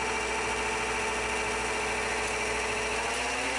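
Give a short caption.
MSD Pro-Mag 44 magneto test stand running and firing a rail of spark plugs.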